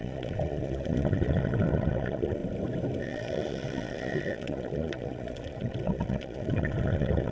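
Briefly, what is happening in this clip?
Scuba diver's breathing heard underwater through a camera housing.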